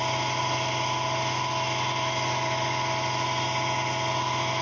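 Electric motor running steadily, spinning a wooden disc set with magnets inside a copper tube coil: an even hum with a steady whine above it.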